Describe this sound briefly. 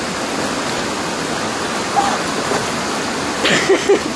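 Small waterfall and stream running steadily over rocks, a constant rushing of water.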